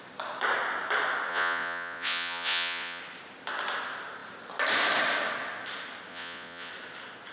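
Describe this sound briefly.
Table tennis ball clicking sharply off the table and rackets in fast rallies, each hit ringing briefly in an echoing hall, with short pauses between points.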